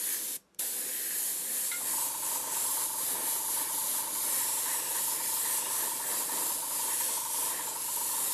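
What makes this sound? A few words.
airbrush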